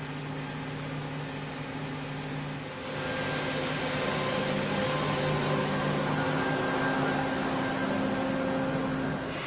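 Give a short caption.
John Deere 9996 cotton picker running, its engine and fans a steady loud drone with several hum tones.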